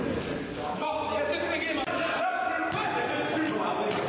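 A basketball bouncing on a hardwood gym floor, with a few sharp thuds, amid players' voices shouting and echoing in the hall.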